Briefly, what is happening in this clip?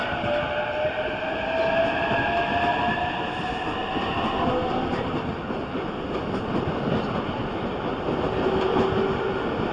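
JR E233-3000 series electric train pulling out of a station.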